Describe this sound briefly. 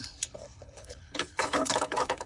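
Irregular metallic clinks and clanks as a long serpentine belt tool levers the engine's belt tensioner and the belt is worked loose.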